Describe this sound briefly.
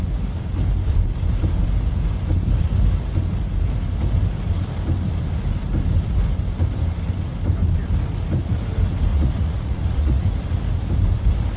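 Heavy downpour drumming on a moving car, heard from inside the cabin, with a steady low rumble beneath it.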